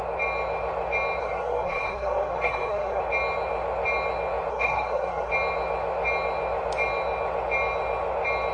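Sound system of a Lionel LionChief RS-3 diesel model locomotive, standing still, playing a steady diesel-engine rumble with a bell ringing about every three-quarters of a second.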